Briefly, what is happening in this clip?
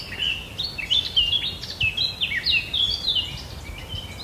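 Small birds chirping and twittering, many short high calls overlapping, over a low steady background rumble.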